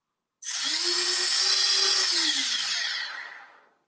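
Brushless motors of a QAV250 miniquad spinning up on throttle after the quad is armed: a loud, high-pitched electric whine that starts suddenly, rises in pitch, holds, then winds down and fades as the throttle is pulled back.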